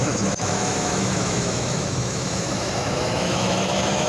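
Small 4x4's engine running steadily as it pushes through deep mud and water, with a steady hiss over it; the engine's pitch creeps slightly higher in the second half.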